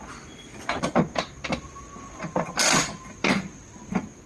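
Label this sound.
rooster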